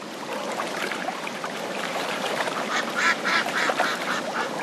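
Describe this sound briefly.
Ducks quacking.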